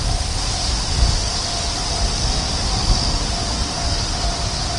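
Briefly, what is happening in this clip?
A steady, high-pitched insect drone over a low rumble from a JR Freight EH500 electric locomotive and its container train approaching in the distance.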